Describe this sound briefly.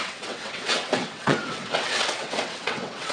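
Bubble wrap and plastic packaging crinkling and rustling as it is pulled off by hand, a dense stream of small irregular crackles.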